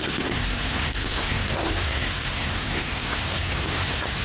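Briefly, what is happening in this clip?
Steady rain falling on leaves: an even hiss with many separate drops landing close by, a few of them louder than the rest.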